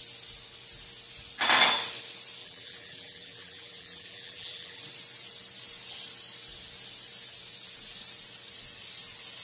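Steady hiss of food sizzling in a frying pan on the stove, with a short knock of kitchenware about one and a half seconds in and a smaller one near the end.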